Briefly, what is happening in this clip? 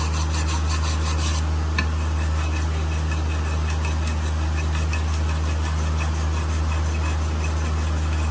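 A small hand file rasping steadily back and forth on a steel brake caliper bracket, scraping rust off the pad abutments down to clean metal so the pad clips and pads fit without binding.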